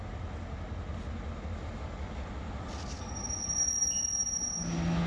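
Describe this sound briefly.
GMCU-15 diesel-electric locomotive rumbling as it hauls passenger coaches slowly along curved track.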